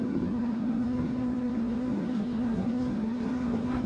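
An AEG/MAN/Siemens DT1 U-Bahn train standing at the platform, its onboard electrical equipment giving a steady hum with a few steady tones over a light rumble.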